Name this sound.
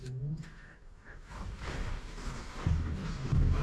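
movement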